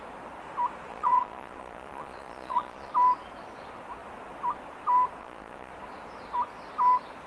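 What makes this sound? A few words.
owl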